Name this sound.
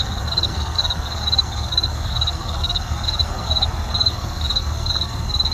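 cricket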